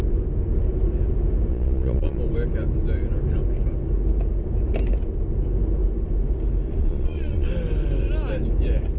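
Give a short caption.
Steady engine and road rumble heard inside a moving car, with indistinct voices over it.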